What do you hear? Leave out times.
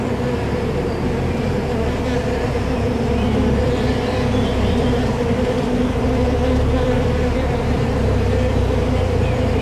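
Honeybees buzzing at the entrance of a top-bar hive: a steady hum of many wings as bees fly in and out close by.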